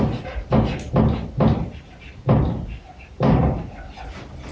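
Marker pen writing on a whiteboard: a string of short, faint strokes with brief gaps between them, as a word is written out.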